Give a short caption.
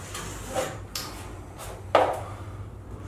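Drywall knife scraping joint compound on and off a mud pan and spreading it along the top of a wall, in irregular sharp scrapes and clacks with a few longer drawn-out strokes.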